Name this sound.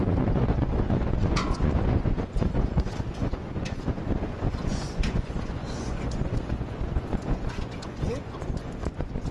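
wind, fish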